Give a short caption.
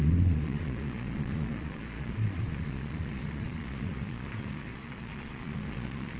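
Steady rain falling.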